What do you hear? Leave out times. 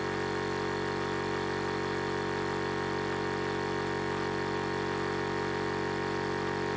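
Electric high-pressure PCP air compressor running steadily under load, mid-way through filling an air tank toward a 20 MPa (3,000 psi) target. A constant drone with several fixed tones, no change in speed.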